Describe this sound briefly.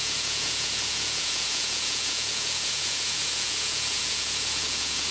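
Shop-built 2x82-inch belt grinder running unloaded: its 1.5 kW electric motor hums steadily under the hiss of the abrasive belt over its wheels.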